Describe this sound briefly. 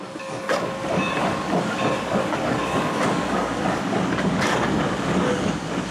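Steam locomotive Norfolk and Western 4-8-0 No. 475 approaching with rhythmic exhaust beats that grow louder.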